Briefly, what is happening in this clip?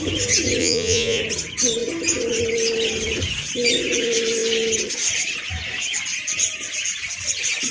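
A flock of fancy pigeons cooing.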